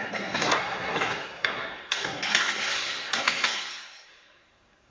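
Engine parts knocking and clattering against a metal workbench as they are handled: a few sharp knocks, each followed by rattling, fading out about four seconds in.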